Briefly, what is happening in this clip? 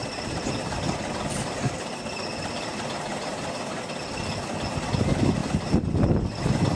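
A heavy engine running steadily at idle.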